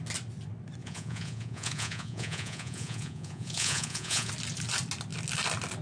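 Foil wrapper of a Panini basketball trading-card pack crinkling as it is torn open and the cards are slid out, the loudest crackles coming about three and a half to five and a half seconds in, over a low steady hum.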